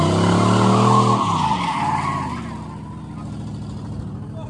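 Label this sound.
car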